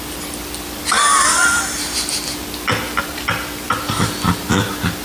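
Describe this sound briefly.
A toddler's mouth and voice sounds while she eats spaghetti with her fingers at her mouth.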